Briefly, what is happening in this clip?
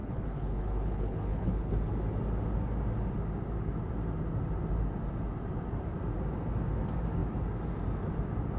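Car setting off from a standstill and driving on, heard from inside the car: a few clicks as it moves off.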